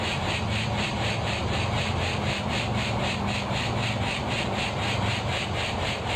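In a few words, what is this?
insects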